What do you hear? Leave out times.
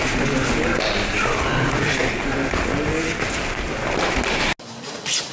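Indistinct overlapping voices and movement of a group practising karate on mats.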